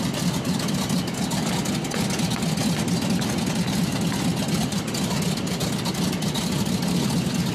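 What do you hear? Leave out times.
1976 Ford F150's 360 cubic inch FE V8, breathing through long-tube headers and Cherry Bomb glass-pack true dual exhaust, idling steadily. Popping under the hood comes from the right-hand exhaust manifold leaking at loose bolts.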